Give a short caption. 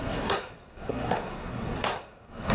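A hammer striking a hoop driver set against the steel hoop of an oak wine barrel, working the hoop along.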